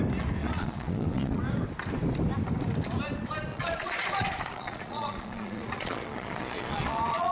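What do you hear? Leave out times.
Dek hockey play: short sharp clacks of sticks and the ball on the plastic court and boards, with spectators' voices chattering.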